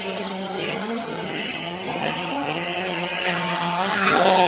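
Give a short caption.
Several radio-controlled 4WD trucks racing, their motors whining and rising and falling in pitch as they speed up and slow down.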